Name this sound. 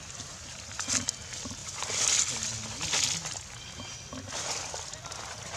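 leaf rustling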